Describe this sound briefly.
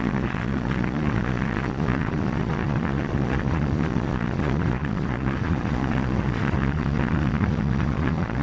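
Steady low rumble of road and wind noise from a car driving along a paved road.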